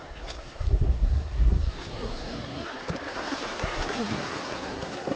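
Wind buffeting the microphone about half a second in, then small waves washing steadily over shoreline rocks.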